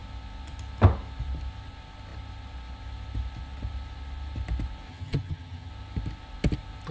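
Scattered computer keyboard and mouse clicks while code is edited, with one louder thump about a second in, over a steady low hum.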